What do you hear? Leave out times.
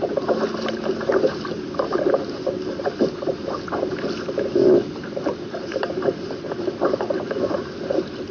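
Wind buffeting the microphone and water lapping and slapping against a kayak hull at sea.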